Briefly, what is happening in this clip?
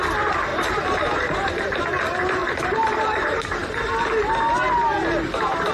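Footballers shouting and cheering on the pitch, several voices overlapping, celebrating a goal just scored.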